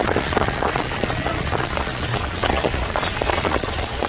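Spring rain falling, with many separate drops landing as quick clicks over a steady hiss and a low rumble underneath.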